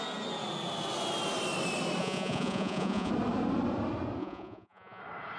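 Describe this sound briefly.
Four TF33 turbofan engines of a Boeing E-3A AWACS jet growing louder as it comes in low and passes by, the engine whine falling in pitch as it goes past.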